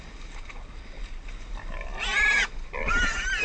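Wild sow, caught and held by hog dogs, squealing loudly twice: a short squeal about two seconds in, then a longer one just after.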